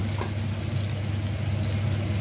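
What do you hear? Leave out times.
Tomato wedges sizzling steadily in oil in a nonstick frying pan, over a steady low hum.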